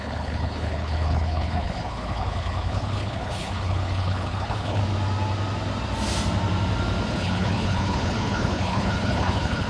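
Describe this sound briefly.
Freightliner Class 66 diesel locomotive pulling a container train away.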